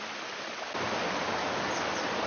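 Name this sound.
stream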